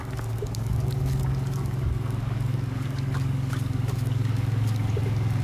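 Water pouring from a watering can and splashing onto the face of a Starlink satellite dish, starting about half a second in and running steadily, to simulate heavy rain. A steady low hum runs underneath.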